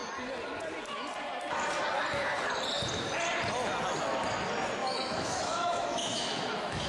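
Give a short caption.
Live basketball game sound in a gymnasium: the ball bouncing on the hardwood, sneakers squeaking, and spectators' voices and shouts echoing around the hall.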